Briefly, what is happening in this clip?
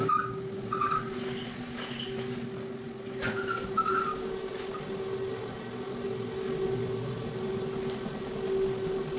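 Single-disc rotary floor machine running with a steady hum, its brush scrubbing foamy cleaning solution over a hardwood floor. The machine's loudness swells and eases a little as it is swung back and forth.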